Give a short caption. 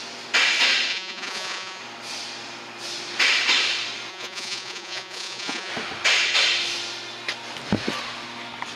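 Intake manifold being worked loose and pulled out of a car's engine bay.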